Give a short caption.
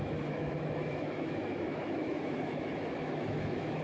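A diesel-hauled freight train of tank wagons rolling steadily past.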